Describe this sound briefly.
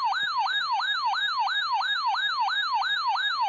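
Weather alert radio's built-in siren alarm going off for a flash flood watch.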